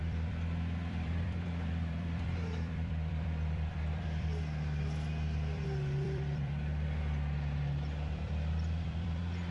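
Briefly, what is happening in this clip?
UAZ 4x4's engine running steadily in low-range gearing through deep mud and water.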